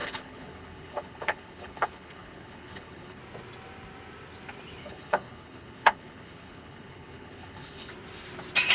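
A few faint, scattered clicks and knocks from hands working at the strapped top edge of a foam trailer wall, with a brief rustling scrape near the end.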